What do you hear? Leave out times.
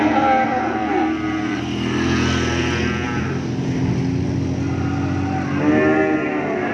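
Cattle in a livestock truck bawling.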